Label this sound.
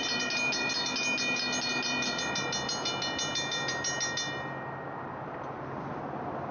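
crossing bell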